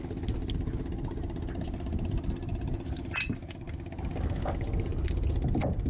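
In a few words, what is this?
boat engine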